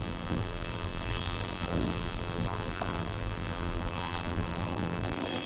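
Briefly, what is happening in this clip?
Car body-shop machinery noise.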